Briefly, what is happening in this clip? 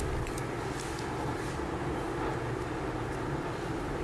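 Hairdressing scissors snipping through hair.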